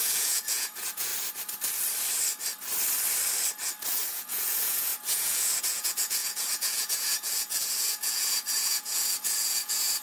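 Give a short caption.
A turning tool cutting into wood spinning on a lathe: a rough, steady scraping hiss that flickers rapidly in and out, over a faint steady hum from the machine.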